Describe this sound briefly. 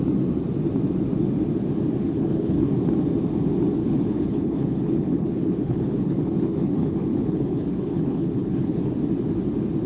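Cabin noise of a Boeing 757-300 on its takeoff roll, heard through the fuselage from a window seat.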